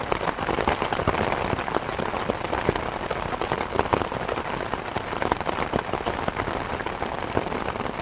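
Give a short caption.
Rain falling steadily, a dense hiss full of tiny drop clicks.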